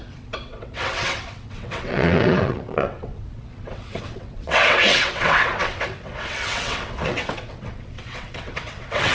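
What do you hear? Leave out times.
A removed car seat being handled and turned over. Its steel seat rails and frame give a series of knocks, rattles and scrapes, with short pauses between them.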